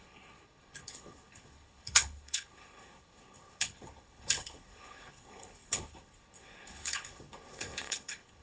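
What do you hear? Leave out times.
Irregular light clicks and short scrapes of hand work on electrical cable: stripping the sheath off Romex cable with a dull utility-knife blade.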